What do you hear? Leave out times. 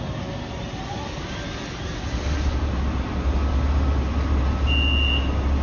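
Light-rail tram standing at a platform with its doors open: its steady low hum.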